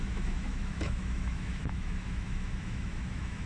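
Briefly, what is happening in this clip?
Steady low hum of an idling car engine.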